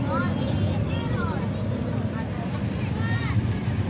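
Motorcycle engines running slowly through a dense crowd, a steady low rumble, with people's voices rising and falling over it.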